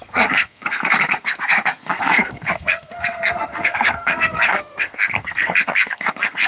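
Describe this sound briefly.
A flock of domestic ducks quacking in a rapid, continuous chatter.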